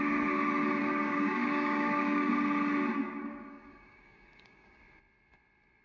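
MTH PS3 sound system in a One Gauge Big Boy model playing a recorded steam locomotive whistle through its speaker: one long, steady chord of several tones that ends about three and a half seconds in and fades away.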